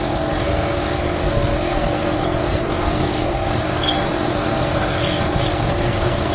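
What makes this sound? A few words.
spray gun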